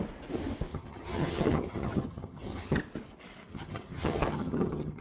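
Cardboard box flaps being pried and pulled open: cardboard scraping and rustling in a few bursts, with a single knock about three seconds in.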